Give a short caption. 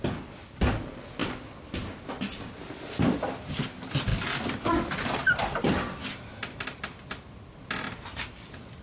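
Someone moving about inside a small wooden hut: irregular knocks and clatters.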